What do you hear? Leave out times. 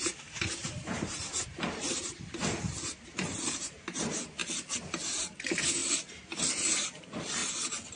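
A knife blade scraping across a block of soft white shale stone in quick repeated strokes, shaving off flakes and powder.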